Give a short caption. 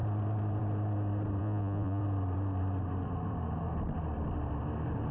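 Small motorcycle engine running steadily while riding, heard as a low hum.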